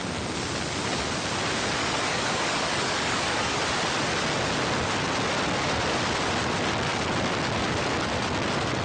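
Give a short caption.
Steady loud rush of wind and engine noise from an open-cockpit biplane in flight, picked up by a microphone mounted outside on the wing.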